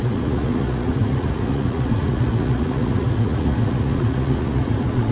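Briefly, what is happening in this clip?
Steady mechanical hum and hiss of commercial kitchen machinery running, with a constant low tone and no change throughout.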